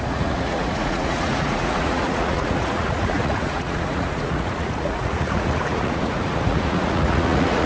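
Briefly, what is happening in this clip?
Ocean surf.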